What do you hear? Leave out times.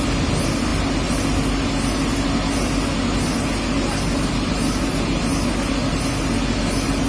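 Diesel engine of a Komatsu PC200-8 excavator running steadily at a constant speed.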